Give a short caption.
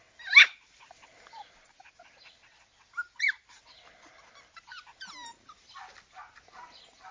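Schnauzer puppies yipping and whimpering in short, high-pitched cries.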